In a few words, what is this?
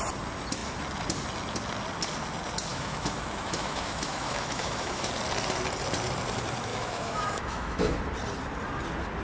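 model airplane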